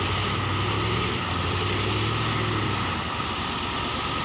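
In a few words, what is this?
truck engine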